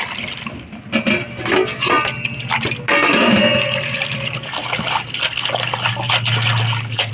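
Water splashing and sloshing as pumpkin shoots and leaves are washed by hand, in irregular sharp splashes with a louder burst of sloshing a little before the middle.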